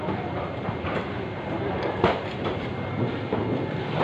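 Steady market background noise with a few sharp knocks, the loudest about halfway through: a steel cleaver chopping through a stingray onto a round wooden chopping block.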